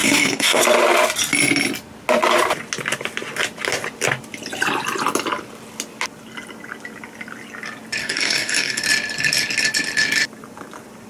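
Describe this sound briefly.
Ice cubes clinking into a footed glass: a few single clinks.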